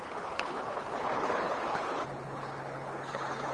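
Sea water washing and lapping against the rocks of a breakwater, a steady wash of noise, with a single click about half a second in and a low steady hum that starts about halfway through.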